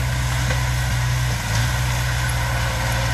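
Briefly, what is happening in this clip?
Heavy diesel dump truck engine running steadily at low revs, a deep, even engine drone.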